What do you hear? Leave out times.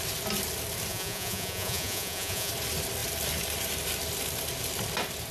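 Food frying and sizzling in a pan on a gas stove while a utensil stirs it, with small scraping ticks over a steady low hum.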